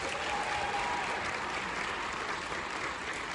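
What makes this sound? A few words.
applause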